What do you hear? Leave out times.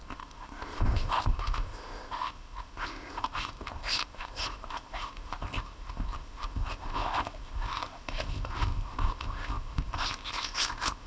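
Thick pink silicone mould rubber being stirred with a stick in a plastic tub to mix in its hardener: irregular sticky clicks and scrapes, with occasional low thumps.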